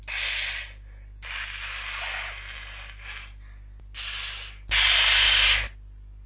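Cats hissing at each other in a series of about six sharp hisses, the longest about a second in and the loudest near the end, over a steady low hum.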